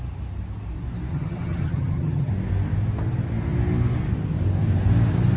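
A motor vehicle's engine running, a low hum that grows steadily louder from about one and a half seconds in.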